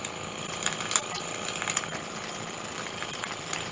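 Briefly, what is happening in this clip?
A small model horizontal mill steam engine: a few scattered clicks.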